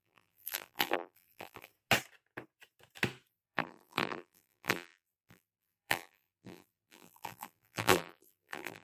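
The snap-in clips of a Dell Inspiron 11 3000 2-in-1 laptop's bottom cover popping loose as the cover is pried off. It makes a series of sharp clicks and cracks, about a dozen, irregularly spaced.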